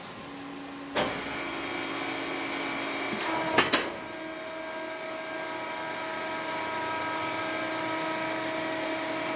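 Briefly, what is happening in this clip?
A cart tipper's powered lift runs with a steady hum as it raises a bin loaded with about 800 pounds of paper and tips it into a stationary compactor.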